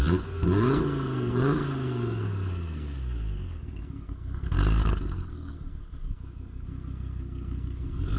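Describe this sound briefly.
Audi RS3 8P's turbocharged 2.5-litre five-cylinder engine idling through a non-resonated Milltek exhaust with secondary decats, blipped again and again while parked; each rev rises sharply and falls back to idle.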